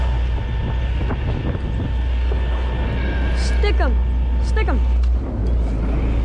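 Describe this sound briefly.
Electric fishing reel winding in a heavy fish from deep water, its motor giving a steady thin whine over a loud low rumble of boat engine and wind on the microphone.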